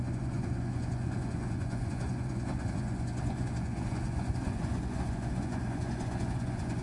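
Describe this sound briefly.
Case IH 2188 combine harvester running while cutting and threshing soybeans: a steady low drone.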